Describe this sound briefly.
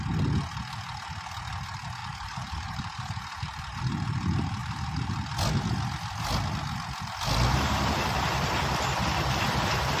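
Diesel farm tractor engine running steadily with a forage wagon in tow.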